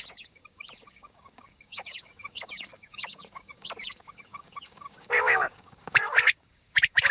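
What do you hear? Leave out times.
Common quail calling.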